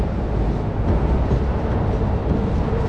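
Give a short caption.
Street traffic heard from a moving bicycle: a steady low rumble of cars and wind on the microphone, with a few short clicks along the way.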